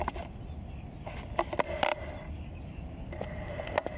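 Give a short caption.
Sound picked up by a handlebar-mounted camera on a road bike moving slowly.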